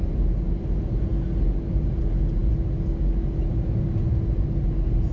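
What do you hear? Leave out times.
Cabin noise of an Airbus A320-200 taxiing after landing: a steady low rumble with a constant hum, the engines still running at idle.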